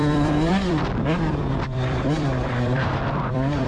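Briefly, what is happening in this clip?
Off-road vehicle engine running hard on a sand ride.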